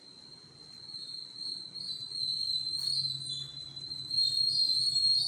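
A steady high-pitched whistle that drifts slightly up in pitch and grows louder, then cuts off suddenly just after the end, with a faint low hum underneath in the second half.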